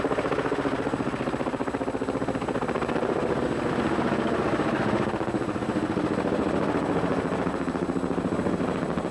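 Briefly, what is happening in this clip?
Helicopter's rotor and engine running steadily and close.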